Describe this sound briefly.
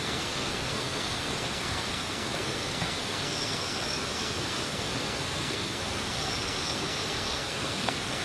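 Steady rushing of water.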